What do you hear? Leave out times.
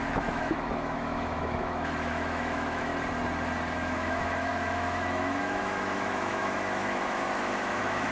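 Motorboat engine running steadily at cruising speed.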